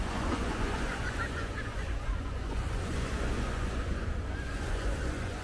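Sea surf washing on the shore with wind buffeting the microphone, a steady rumbling hiss, with a few faint distant voices.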